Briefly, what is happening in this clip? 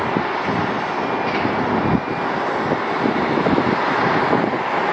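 Jet engines of a Boeing 737 airliner on landing approach and touchdown.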